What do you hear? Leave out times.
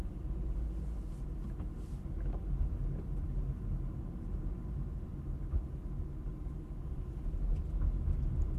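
Car on the move: a steady low rumble of engine and tyre noise.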